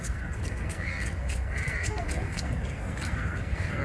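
Crows cawing a few times over a steady low rumble.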